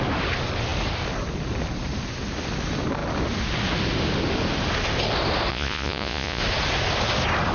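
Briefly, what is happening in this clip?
Loud, steady wind rush buffeting the camera microphone as a speedrider skis fast downhill, with skis hissing over the snow in swelling rushes a few times.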